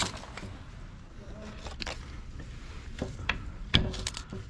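Scattered clicks and knocks of a Belimo valve body and actuator being handled and spun by hand onto threaded pipe, with a sharper knock about four seconds in.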